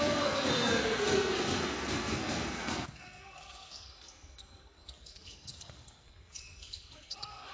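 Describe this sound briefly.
Basketball game sound in an arena: a ball bouncing on the hardwood and clicks from play on court.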